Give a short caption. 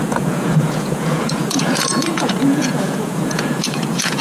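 Irregular sharp clicks and clinks from a climber's metal gear and movement on rock: quickdraw carabiners clinking.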